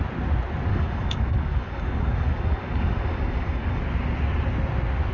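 Steady low rumble and hiss of outdoor background noise, with one sharp click about a second in.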